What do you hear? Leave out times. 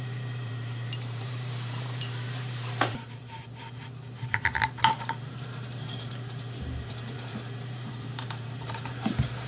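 Metal parts of a Sony U-matic video head drum being handled while it is taken apart.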